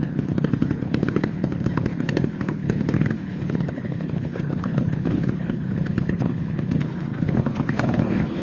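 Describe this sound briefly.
Trials motorcycle engine running at low revs while the bike is balanced and turned.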